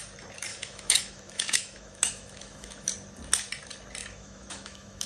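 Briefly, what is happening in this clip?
Makeup brush blending product on the skin.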